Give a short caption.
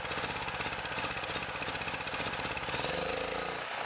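Predator 4000 generator's 212 cc single-cylinder engine running steadily on propane fed through gas-grill valves, under an electrical load of about 1,350 watts.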